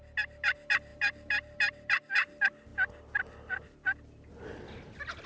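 Pot-style friction turkey call worked with a wooden striker: a run of about fifteen short yelps at three to four a second, getting quieter toward the end. Near the end a faint gobble from a wild turkey answers the call.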